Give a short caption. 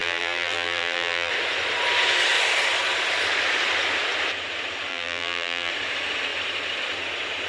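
Street noise of eight-wheeled armoured personnel carriers and military trucks driving past: a steady rushing engine-and-tyre noise that swells louder a few times as vehicles go by.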